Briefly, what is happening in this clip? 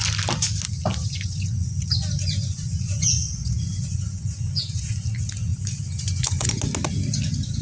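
Tortoiseshell cat eating dry kibble from a plastic bag, crunching, with the bag crinkling.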